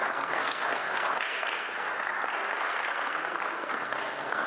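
Applause: several people clapping their hands steadily.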